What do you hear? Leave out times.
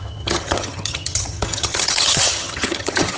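Plastic packing film crinkling and tearing while scissors cut open a wrapped parcel: irregular sharp crackles and snips.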